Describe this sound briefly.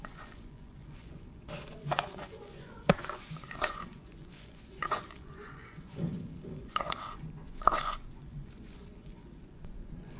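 Scattered clicks and knocks of containers and utensils against a plastic mixing bowl as eggs, spices and chopped onion are added.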